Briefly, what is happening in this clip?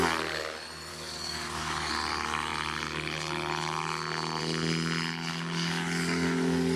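Align T-Rex 600E electric radio-controlled helicopter flying: a steady rotor drone that slowly rises and falls in pitch.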